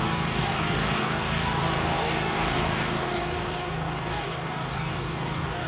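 Engine of an Altoz TSX tracked stand-on mower running steadily as it is driven around, a continuous drone that eases slightly about halfway through.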